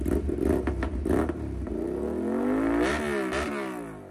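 Aprilia RS 457's parallel-twin engine revved through a carbon SC Project-style mesh-end silencer held onto the header by hand: a few quick blips, then one longer rev that rises and falls back, and the sound drops away near the end.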